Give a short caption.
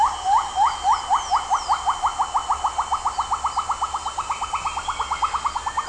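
A long call from a rainforest animal.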